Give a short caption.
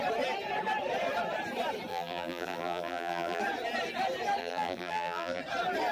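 Large crowd of people talking and calling out over one another, a loud, continuous babble of many voices.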